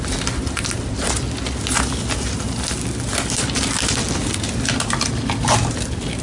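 Silicone mold being flexed and peeled off a cured resin casting by gloved hands: irregular crackles and clicks as the rubber pulls away from the resin, loudest about three and a half seconds in.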